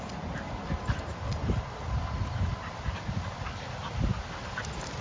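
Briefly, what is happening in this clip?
A Husky–Pomeranian cross puppy and a Staffordshire bull terrier–Rhodesian Ridgeback cross play-fighting, with low, fairly quiet grunts and growls and irregular scuffling.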